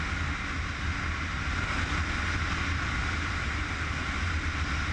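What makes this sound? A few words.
motorcycle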